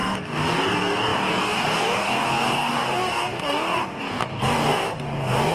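Demolition derby cars' engines revving hard as they drive across a mud arena. The engine pitch climbs and falls over and over, slowly at first, then in quicker swells.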